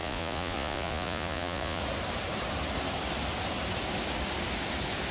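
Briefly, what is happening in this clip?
Water cascading steadily over the granite blocks of a stepped waterfall fountain, an even rushing sound.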